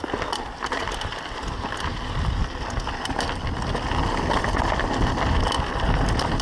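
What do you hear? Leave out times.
Mountain bike riding down a dry dirt singletrack: steady tyre noise on the dirt with frequent rattles and clicks from the bike.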